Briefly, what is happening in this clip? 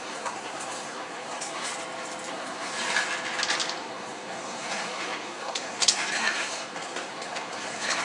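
Raccoons crunching and chewing dry dog food kibble.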